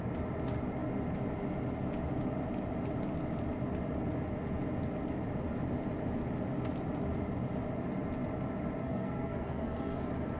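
Fried rice sizzling in a hot frying pan: an even, steady frying noise over a constant hum, with a few faint ticks.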